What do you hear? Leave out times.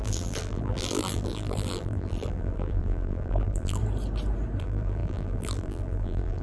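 Close-miked chewing and biting of grilled chicken: soft wet mouth sounds and irregular short clicks.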